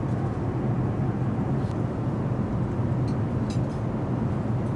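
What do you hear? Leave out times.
Steady cabin noise of an Airbus A380 airliner in flight: an even, low roar of airflow and engines, with a few faint light clicks.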